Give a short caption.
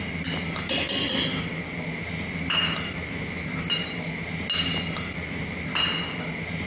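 Steel spoon clinking and scraping against a stainless-steel mixer-grinder jar as powder is spooned in and tapped off.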